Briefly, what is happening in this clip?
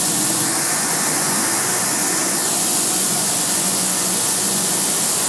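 Small CNC milling machine running a program: its servo-driven axes whir with low tones that keep changing pitch, under a steady high hiss.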